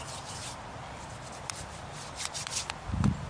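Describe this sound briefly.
Hands being rubbed briskly together, a quick run of dry rubbing strokes.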